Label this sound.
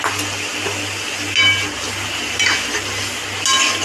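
cooking spoon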